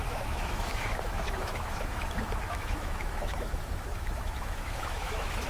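Seaside ambience: small waves lapping against shore rocks under a steady low rumble, with a few faint ticks.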